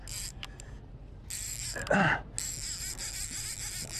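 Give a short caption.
Fishing reel ratcheting in several bursts while a hooked fish, taken for a bluefish, pulls against the line. Short grunt-like vocal sounds come between the bursts.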